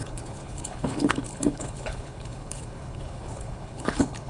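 Handling noise of small gimbal parts: scattered light clicks and taps of the metal damper bracket, with rustling of a small plastic parts bag, heaviest about a second in and again near the end.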